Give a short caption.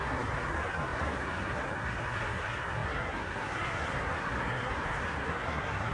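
Steady road noise of a car driving at highway speed: tyre roar and engine drone, unbroken and even.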